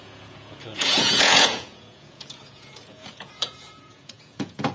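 Metal clinks and knocks from a hoist chain and an engine block being guided into a car's engine bay, with one loud rush of noise lasting under a second about a second in.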